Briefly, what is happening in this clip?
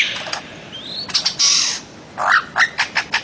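Bird-of-paradise calling: a busy run of loud squawks and sharp chirps, many in quick series of falling notes, with brief pauses between phrases.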